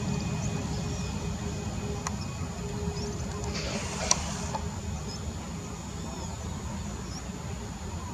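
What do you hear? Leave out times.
Boeing 737 MAX 8's CFM LEAP-1B jet engines running at low taxi thrust.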